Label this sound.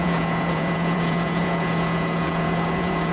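factory machinery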